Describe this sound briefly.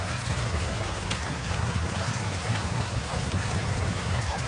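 Steady summer rain.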